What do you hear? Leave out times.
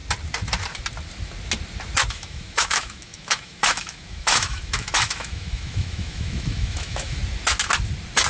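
A model tanker truck being crushed underfoot: a long, irregular run of sharp cracks and snaps as its body and trailer break apart under stomping sandals.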